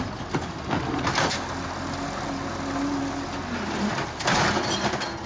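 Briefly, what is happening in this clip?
Natural-gas Mack LEU garbage truck with an Amrep automated side-loader body pulling up, its engine note rising and falling, with an air-brake hiss and a high brake squeal as it stops.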